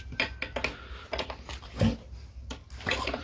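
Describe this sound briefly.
Metal tool clinks and taps as a tubular socket wrench is fitted onto a nut at the crankshaft end of a scooter engine and turned.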